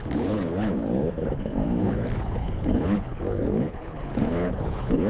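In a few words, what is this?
motorcycle engine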